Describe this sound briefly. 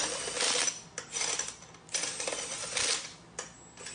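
Cordless impact wrench running lug nuts onto a wheel hub.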